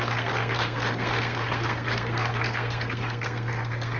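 Audience applauding, the clapping gradually fading, over a steady low electrical hum.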